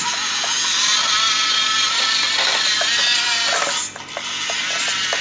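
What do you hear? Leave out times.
Electric drive motor and plastic gearbox of a Siku Control 1:32 scale RC Deutz-Fahr Agrotron X720 tractor whining as it drives over a tiled floor.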